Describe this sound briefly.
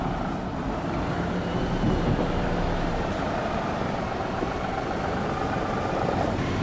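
Mercedes-Benz Arocs 8x8 dump truck's diesel engine running as it drives over a gravel track, with tyre and gravel noise.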